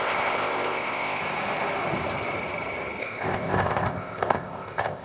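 Gear-head engine lathe's headstock gearing and 10-HP motor drive running with a steady whine, then dying away over the last couple of seconds as the spindle stops. A few sharp clicks sound as it winds down.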